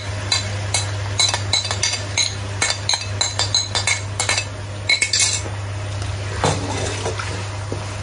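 A metal spoon clinking and scraping against a plate and an aluminium karahi as chopped onion is scraped into the pan: a quick run of sharp clinks for about five seconds, then quieter.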